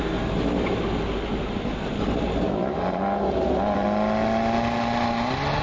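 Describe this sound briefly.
2013 Audi TT engine accelerating hard at an autocross run, heard inside the cabin.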